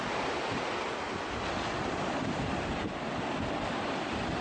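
Wind buffeting the microphone over a steady, even rushing noise.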